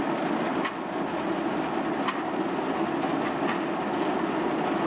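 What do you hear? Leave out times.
Freshly picked coffee cherries pouring in a steady rattling rush from a sack down a chute into a truck bed heaped with cherries.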